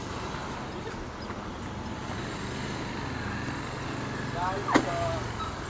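Motor scooter engine running at low revs as the scooter rolls slowly, a steady low hum. About four and a half seconds in, a short voice and a sharp click.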